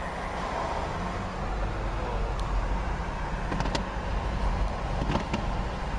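Steady road and engine rumble of a car driving on a freeway, heard from inside the car, with a few faint sharp cracks about two and a half, four and five and a half seconds in.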